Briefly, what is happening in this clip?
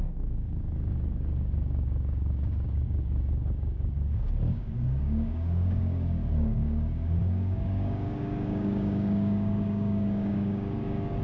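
Engine of an outrigger fishing boat running steadily, a loud low drone whose pitch sways slightly now and then.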